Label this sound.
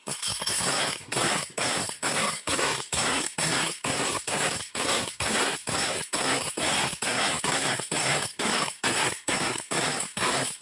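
bench grinder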